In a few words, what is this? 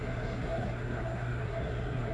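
electric fireplace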